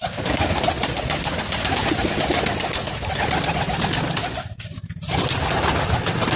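Domestic pigeons cooing in a small loft, with many sharp clicks and taps throughout and a brief lull about five seconds in.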